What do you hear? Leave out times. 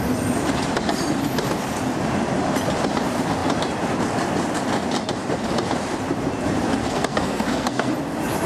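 A freight train's enclosed autorack cars rolling past close by: a steady, loud rumble of steel wheels on rail, with clicks and rattles as the wheels pass over rail joints.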